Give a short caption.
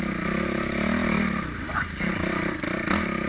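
Dirt bike engine running under the rider, its revs rising and falling over the rough ground, with clatter from the bike.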